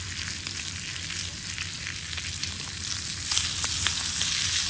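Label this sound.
frying fish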